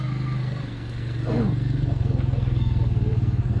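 Small motorcycle engine running at low revs under load, its steady pulsing drone getting louder after about a second, with a brief voice about one and a half seconds in.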